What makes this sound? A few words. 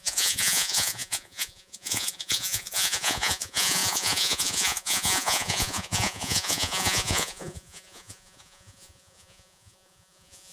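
foil wrapper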